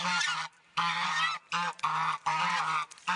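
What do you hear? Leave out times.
A flock of four domestic geese honking excitedly.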